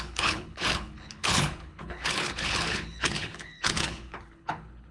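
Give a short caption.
Ryobi cordless impact wrench hammering in many short bursts, snugging down the U-bolt nuts on a pickup's rear leaf-spring axle.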